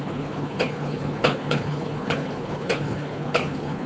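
Pen clicking and tapping against the writing board as a formula is written: about eight sharp, irregular taps, over a faint steady low hum.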